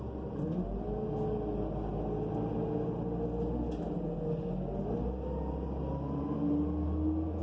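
Cummins Westport C Gas Plus natural-gas engine of a New Flyer C40LF bus heard from inside the rear of the cabin as the bus pulls away and accelerates. The engine note starts rising about half a second in, dips briefly a little past halfway as the Allison automatic transmission shifts up, then climbs again.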